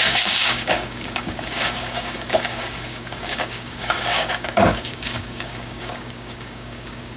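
A sheet of cardstock sliding and rubbing against a Fiskars paper trimmer as it is lined up for a cut, with a few small taps and one sharp knock a little past four and a half seconds in. A faint steady low hum lies beneath.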